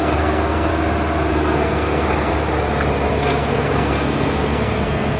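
Volvo EC150LC excavator's diesel engine running steadily under hydraulic load as the boom is raised, a constant low hum with a few faint clicks.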